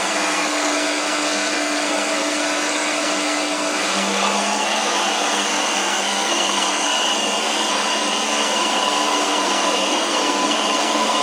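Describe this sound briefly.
Ninja Creami ice cream maker running its ice cream program: the motor starts with a rising whine.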